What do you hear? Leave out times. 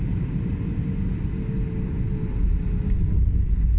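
Jet airliner cabin noise beside the engine on final approach: a steady engine drone with a faint humming tone.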